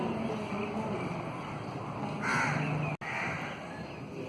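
A crow caws once, about two seconds in, over faint steady outdoor background noise.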